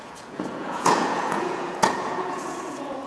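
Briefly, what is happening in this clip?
Tennis ball being hit and bouncing during a rally.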